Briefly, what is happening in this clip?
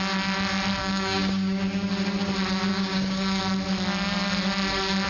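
Xaircraft X650 quadcopter's motors and propellers running, a steady droning hum that wavers quickly in loudness.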